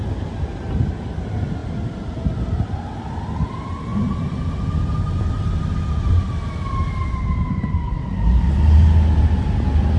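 An emergency vehicle siren wailing: one slow rise and fall in pitch, dropping away near the end, over a steady low rumble of road traffic.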